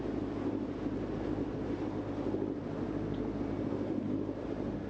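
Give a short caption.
A fishing boat's inboard engine running steadily with a low hum, mixed with wind on the microphone and the wash of the sea along the hull.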